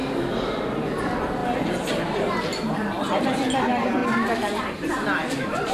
hannover, museum august kestner, museum night
atmosphere at the august kestner museum at the open public museum night 2010 - a walk thru the floors
soundmap d - social ambiences and topographic field recordings
Hanover, Germany, 18 June